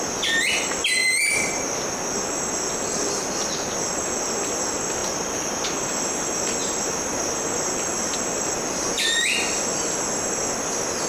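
Steady high-pitched drone of forest insects, with three short, loud bird calls: two about half a second in and one near the end.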